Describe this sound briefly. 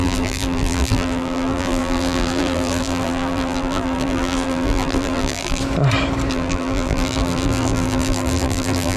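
Fillet knife scraping and cutting along a barracuda's scaly skin on a cleaning table, in many short scratchy strokes. A steady low hum runs underneath.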